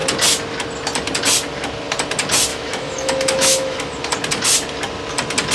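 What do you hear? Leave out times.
Automatic gyoza-making machine running, back in working order.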